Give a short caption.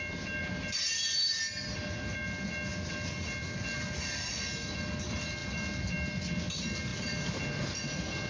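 Freight cars of a long manifest train rolling past close by: a steady rumble of wheels on rail.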